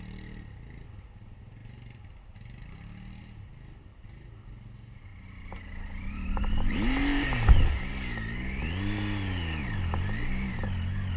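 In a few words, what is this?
motorcycle engine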